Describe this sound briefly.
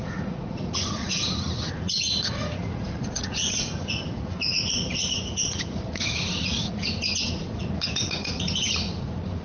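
Parrots calling over and over in short, high calls.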